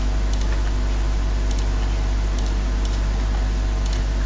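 Computer mouse clicking about six times, each click a quick double tick of press and release, with a sharper click near the end, over a steady low hum.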